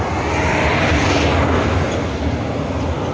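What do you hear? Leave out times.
A road vehicle passes close by.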